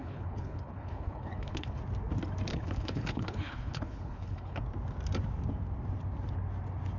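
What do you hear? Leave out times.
Handling noise while unhooking a sheepshead with pliers in a landing net aboard a kayak: scattered clicks and knocks of pliers, net and hull, with jacket rustling, over a steady low rumble.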